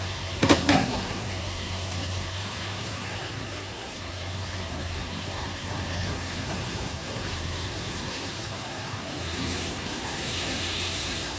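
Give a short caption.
Caterpillar 329D hydraulic excavator's diesel engine running steadily while it works a screening bucket.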